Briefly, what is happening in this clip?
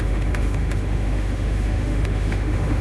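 Steady low rumble of a car idling, heard inside the cabin.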